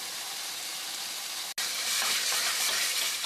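Ground dried-chili spice paste frying in hot oil in a pan, a steady sizzling hiss. About a second in there is an abrupt break, and the sizzle comes back louder with crackling.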